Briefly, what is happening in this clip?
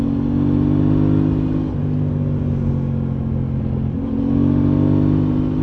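Aprilia Tuono 660 motorcycle's parallel-twin engine under way, its note rising and falling over and over as the rider accelerates and eases off through the bends.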